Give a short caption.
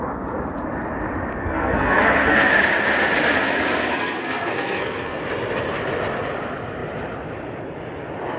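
Several Northrop F-5E Tiger II fighter jets flying past in formation.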